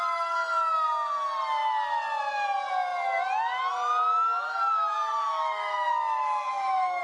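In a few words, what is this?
siren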